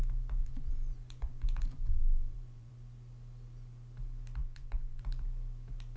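Stylus tapping and clicking on a tablet's glass screen during handwriting: a scatter of small, irregular clicks over a steady low hum.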